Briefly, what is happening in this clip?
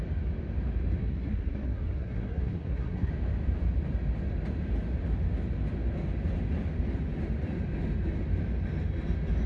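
A CSX freight train's empty coal cars rolling past: a steady, even rumble of steel wheels on the rails that holds without a break.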